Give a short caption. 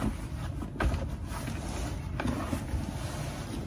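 Cardboard rubbing and scraping as a boxed part is worked out of a shipping carton, with a few light knocks.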